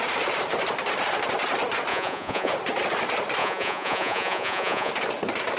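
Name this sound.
firecracker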